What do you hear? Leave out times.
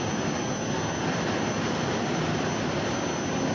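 Seasoning-powder bag-filling packing machine running as it fills a large sack, a steady dense mechanical noise.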